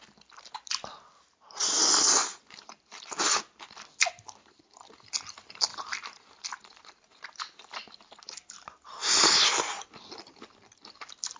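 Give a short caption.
Close-miked eating: wet chewing and lip smacks, broken by four louder slurps of udon noodles.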